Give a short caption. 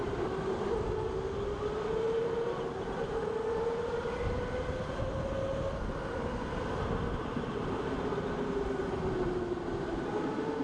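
Electric go-kart motor whining, its pitch rising and falling with the kart's speed.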